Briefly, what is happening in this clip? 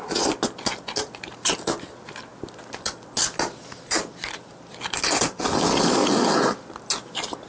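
Close-up eating sounds of a man eating raw blue crab: wet lip smacks, clicks and chewing as the flesh is sucked out of the shell.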